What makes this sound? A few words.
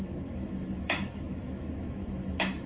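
metronome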